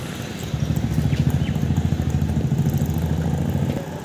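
A motorcycle engine running at idle, pulsing rapidly. It grows louder about a second in and drops back sharply near the end.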